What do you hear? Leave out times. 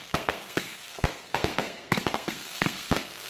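A fireworks finale board firing.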